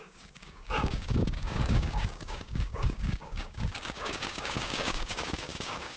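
Dogs' paws thudding on a snowy trail at a run, heard from a camera worn on a dog's back. The footfalls start about half a second in, and a rushing noise joins them in the second half.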